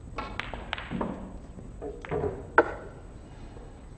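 Snooker balls clicking hard against each other in two quick clusters of knocks with a short ringing ping, ending in one loud sharp click near the end.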